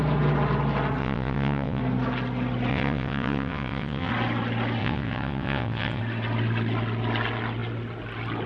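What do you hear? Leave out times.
Hawker Hurricane's Rolls-Royce Merlin V12 engine and propeller in flight during an aerobatic display.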